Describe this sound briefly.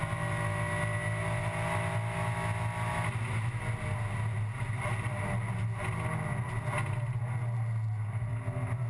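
Alfa Romeo 156 GTA race car's engine heard inside the cockpit at racing speed, its pitch climbing through the gears and dropping back several times, with road and wind noise underneath.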